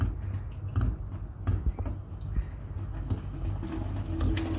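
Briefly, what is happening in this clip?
Water from a kitchen tap running steadily into a stainless-steel sink, with irregular splashes and drips as the stream pours over a small parrot held in a cupped hand beneath it.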